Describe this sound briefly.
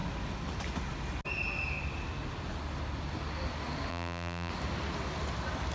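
Steady road traffic noise at an airport departures kerb: a low rumble of passing cars and buses.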